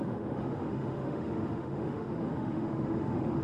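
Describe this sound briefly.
Car driving along: steady tyre and road noise with engine hum and no change in pace.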